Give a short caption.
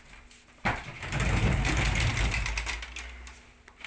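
Cushions and fabric covers rustling and thumping as they are handled and stacked.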